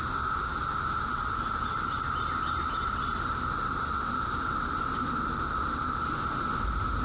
This is a short clip of the big brood of cicadas in Northern Virginia on 5/27/2021.
cicadas, insects, nature, outdoors